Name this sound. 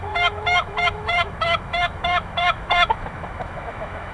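fowl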